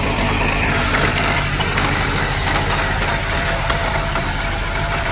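Heavy diesel engine running steadily, with a constant even drone.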